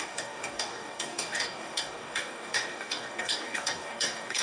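Spoon clinking lightly and irregularly against a glass measuring cup, a few small clinks a second, while stirring honey until it dissolves in hot rosemary tea.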